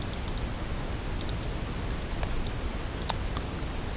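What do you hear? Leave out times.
Computer mouse clicking in irregular runs of faint, sharp clicks over a steady background hiss, as a brush tool is dabbed over an image.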